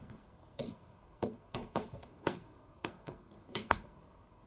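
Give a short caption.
Plastic K'nex rods and connectors clicking and rattling as they are handled and snapped together.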